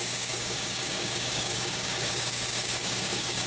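Stationary belt sander running with a steady low hum while its worn 100-grit belt grinds a metal lathe tool rest held against it, a steady hiss that builds slightly. The rest is being rolled against the belt to round its edge and grind out the nicks left by catching chisels.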